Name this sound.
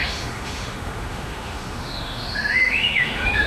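birds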